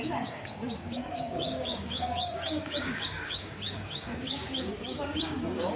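A bird repeating one high chirp over and over, about four a second, at an even pace; the run stops abruptly at the end. Fainter, lower calls or distant voices sound beneath it.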